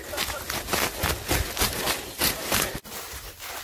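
Footsteps through undergrowth at a brisk walk, about three to four crisp steps a second. They stop abruptly about three seconds in, leaving a quieter stretch.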